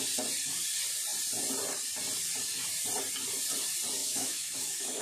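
Sliced onions sizzling in hot ghee and oil in a kadai, a steady hiss, while a wooden spatula stirs them with short scraping strokes against the pan.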